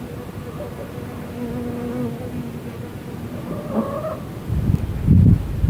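Honeybee buzzing faintly close by, a low hum that wavers slightly in pitch. Near the end, loud low rumbling bursts on the microphone drown it out.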